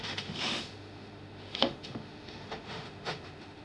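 Knife blade scoring a thin wooden slat, drawn along the wood in short scraping strokes, with a sharp click just under two seconds in. A low steady hum runs underneath.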